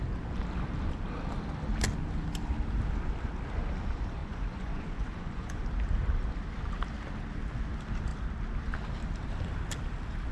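Wind rumbling on the microphone over choppy river water lapping at the shore, with a few faint clicks.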